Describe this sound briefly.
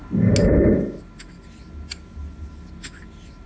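Iwasaki tamahagane straight razor stroked back and forth across a wet Nakayama kiita natural whetstone with tenjyou nagura slurry: a faint, even scraping, broken by occasional sharp clicks.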